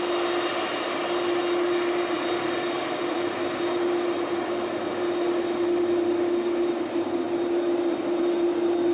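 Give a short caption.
Airbus Beluga's twin turbofan engines running with a steady whine.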